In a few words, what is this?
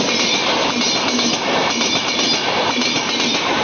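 passing train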